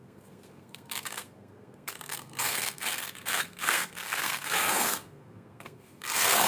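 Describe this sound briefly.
Black hook-and-loop (Velcro) strips pulled apart again and again, each peel a crackling rip.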